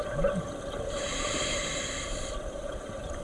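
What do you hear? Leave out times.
Scuba regulator breathing underwater: short hissing inhalations through the regulator alternate with long bubbling exhalations.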